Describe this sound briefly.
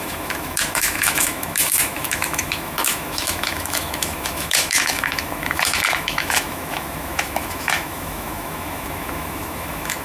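Paper packaging handled close up: a cigarette-style cardboard tea box and a paper stick packet of powdered green tea.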